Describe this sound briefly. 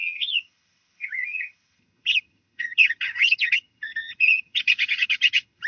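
LeConte's thrasher singing: a long run of short, varied whistled notes and phrases with brief gaps between them.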